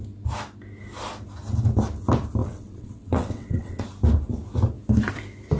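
Hands patting, pressing and folding soft, sticky quark stollen dough on a floured silicone mat: a series of irregular soft slaps and thumps, about one or two a second.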